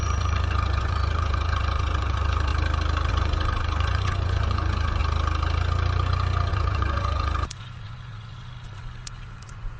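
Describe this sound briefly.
International Harvester 300 Utility tractor's four-cylinder engine running steadily, on a test run after its hydraulic fluid has been refilled.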